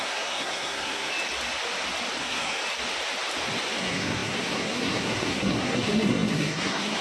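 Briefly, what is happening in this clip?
Heavy rain pouring steadily onto pavement and parked vehicles.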